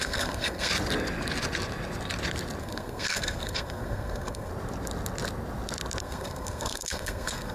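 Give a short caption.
Irregular close crackles, clicks and short scrapes of grass blades brushing against a camera lying in the grass, over a steady low hiss.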